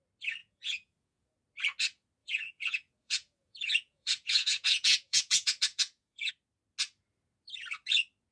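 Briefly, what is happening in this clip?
Budgerigar chirping and warbling in short high calls.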